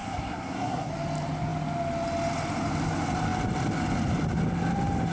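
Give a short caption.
Fendt 924 tractor's engine running under way as it tows a Rolland trailer across maize stubble and pulls away. A steady whine wavers slightly in pitch above the engine note.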